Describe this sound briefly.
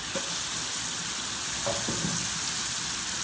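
Soaked dal deep-frying in hot oil in a pan.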